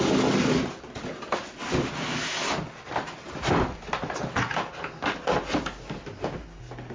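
A large cardboard box being closed and handled: a rubbing, sliding hiss for about three seconds, then a series of knocks and taps as it is turned and set upright, the loudest knock about three and a half seconds in.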